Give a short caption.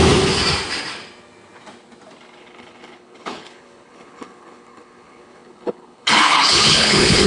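Cold start of a GMC Syclone's swapped-in LS V8, one of its first starts.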